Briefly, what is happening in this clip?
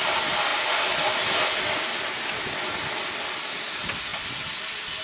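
Steady hiss of steam escaping around the cylinders and driving wheels of a standing LMS Ivatt Class 4MT 2-6-0 steam locomotive, No. 43106.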